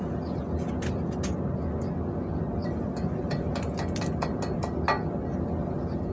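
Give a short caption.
Small metal clicks and clinks of a hand tool working at a new tie rod end on the steering knuckle while a cotter pin is fitted. The taps are scattered and irregular.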